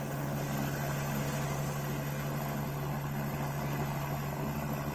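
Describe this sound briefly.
Agusta A109 Grand twin-turbine helicopter hovering low and settling onto the helipad.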